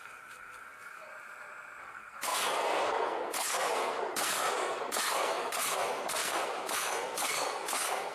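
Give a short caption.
Glock 26 9mm subcompact pistol firing ten shots.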